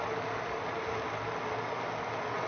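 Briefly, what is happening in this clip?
High-powered countertop blender running steadily, puréeing toasted nuts and sautéed aromatics with beef stock into a kare-kare sauce.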